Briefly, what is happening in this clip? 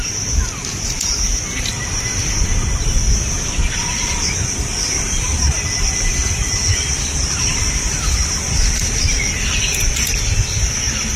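Outdoor ambience: insects droning steadily at a high pitch.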